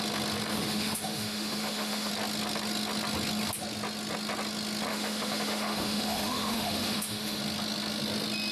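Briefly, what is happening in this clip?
CO2 laser cutter cutting lines in fibreboard at high power and slow speed.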